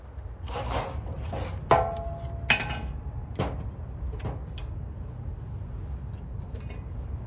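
Wooden kindling sticks being stacked into a steel-wheel wood stove's firebox: a few knocks and scrapes of wood on wood and against the steel in the first half, two of them ringing briefly. After that, only scattered small clicks.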